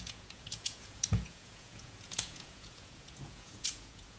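Light metal clicks and taps from the parts of a Ruger Security-Six revolver being worked loose by hand during disassembly, about six separate clicks, one of them a duller knock about a second in.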